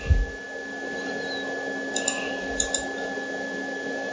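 Computer mouse button clicked twice, about half a second apart, a little after the middle, each click a sharp press-and-release. A low thump comes just after the start, over a steady faint background hum.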